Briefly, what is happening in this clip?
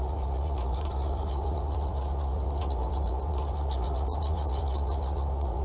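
Steady low background hum under faint scratching and rubbing of paper being handled and glued down.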